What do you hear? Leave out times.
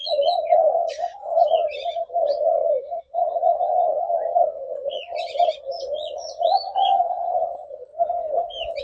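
A flock of spotted doves cooing at once, an unbroken chorus of overlapping low coos, with many small birds' short high chirps over it.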